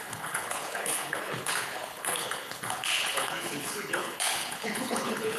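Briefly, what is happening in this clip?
Table tennis ball clicking against rubber paddles and the table top in an irregular run of sharp knocks as points are served and rallied.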